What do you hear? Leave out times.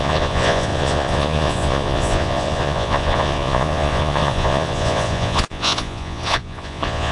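Wire shopping cart rolling along a store floor, its wheels rumbling and the loaded basket rattling, with a couple of sharp clacks.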